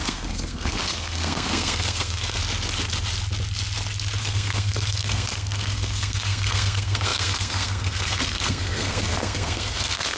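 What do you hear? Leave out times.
Plastic bubble wrap crinkling and foam packing peanuts rustling as a wrapped coilover is handled and unwrapped in a cardboard box, with a few sharper clicks.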